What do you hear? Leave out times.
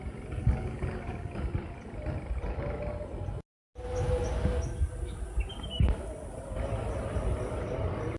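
Outdoor ambience.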